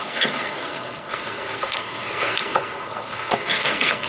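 Scattered sharp clicks and taps of a 1/4-inch socket and its drive knocking against metal and plastic engine parts as it is worked into a tight spot onto a screw. The loudest click comes about three and a half seconds in, followed by a few quick ones.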